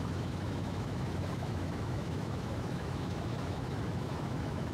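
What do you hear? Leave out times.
Steady outdoor background noise: an even hiss, heaviest in the low end, with no distinct sound events.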